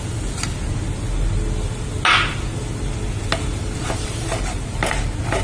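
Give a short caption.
Wooden spatula stirring and scraping a coarse mix of date paste and ground almonds and cashews in a pan.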